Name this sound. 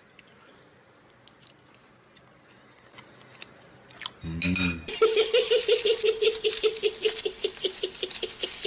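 laughter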